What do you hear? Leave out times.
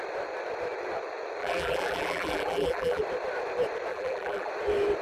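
The SO-50 amateur satellite's FM downlink heard through an Icom IC-2730A receiver: steady static hiss.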